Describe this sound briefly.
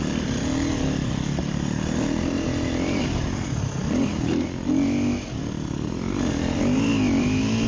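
Off-road dirt bike engine, ridden hard, revving up and dropping back again and again as the rider works the throttle and gears.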